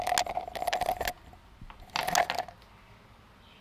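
Metallic clinking and rattling: a quick run of sharp clicks with a ringing note, then quiet, and a second short clatter a little over two seconds in.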